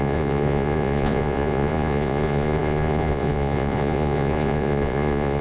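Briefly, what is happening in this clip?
New Holland TR95 rotary combine running while harvesting wheat, heard from inside the cab. It is a steady drone of engine and threshing machinery with a constant whine held over it.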